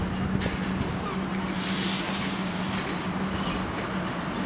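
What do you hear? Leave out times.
Narrow-gauge electric tram running on its track: a steady rumble.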